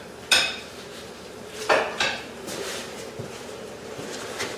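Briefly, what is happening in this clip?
Hand-skinning a hanging deer: irregular clinks, knocks and short scrapes as the knife works and the hide is pulled down the carcass, with the hanging frame clinking now and then.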